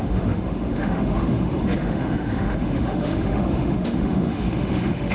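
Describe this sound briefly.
Airbus A320 cabin noise while taxiing: a steady low rumble from the engines and the rolling airframe, heard from inside the cabin, with faint voices underneath.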